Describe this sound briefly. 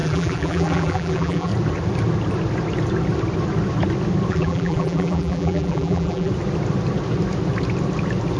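Forest fire's flames roaring: a steady rushing noise with many faint scattered crackles.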